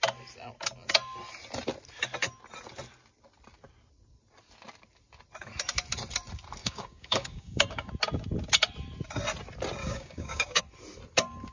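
Socket ratchet and breaker bar on tractor wheel bolts: a run of metallic clicks and clinks as the bolts are broken loose, with a lull about three and a half seconds in and a low rumble under the clicking in the second half.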